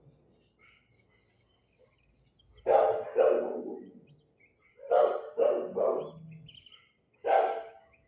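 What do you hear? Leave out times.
A dog barking in short bouts.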